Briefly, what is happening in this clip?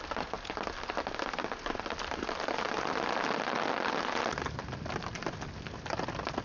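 Campfire of stacked logs crackling and popping.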